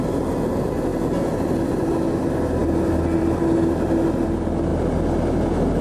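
Hot air balloon's propane burner firing in one long, loud, steady blast.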